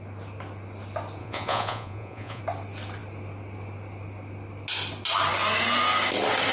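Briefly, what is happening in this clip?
Electric hand mixer.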